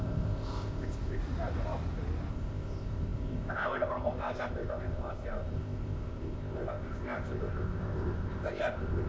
Ln., Chengfu Rd., Nangang Dist., Taipei City - Quarrel
Quarrel, Rode NT4+Zoom H4n
台北市 (Taipei City), 中華民國